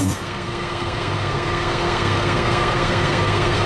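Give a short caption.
Ultrasonic cleaning tank running.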